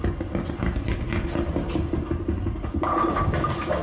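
Bowling alley sounds: a continuous low rumble of balls rolling on the lanes under a dense clatter of pins being knocked, which grows louder about three seconds in.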